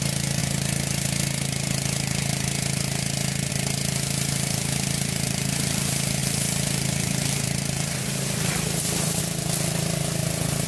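Honda GC160 single-cylinder engine running a pressure washer pump steadily on a test run, with a hiss over it. About two-thirds of the way in the engine note changes as the load shifts.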